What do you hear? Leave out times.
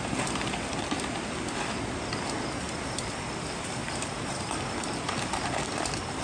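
E-bike tyres rolling over a rocky dirt trail, crunching and knocking over loose stones.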